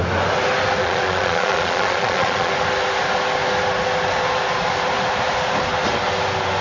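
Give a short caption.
2005 Bobcat S185 skid steer loader's 56-horsepower diesel engine running steadily with a constant whine over it as the machine drives about and lifts its bucket.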